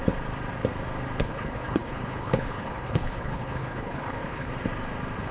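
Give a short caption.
City street road works.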